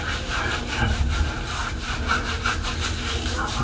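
Hands rubbing co-wash lather into a wet beard: a faint, even run of rubbing strokes, several a second.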